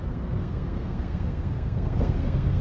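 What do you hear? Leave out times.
Road traffic noise.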